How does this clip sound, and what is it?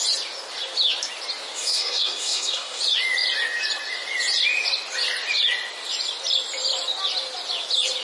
birds in my garden and neighbourhood
spring, birds, bird, nature, birdsong, field-recording